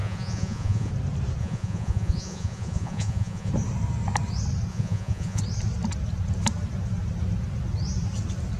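Outdoor ambience: short, high, rising chirps repeating every second or two over a steady low rumble, with a few sharp clicks, the loudest about six and a half seconds in.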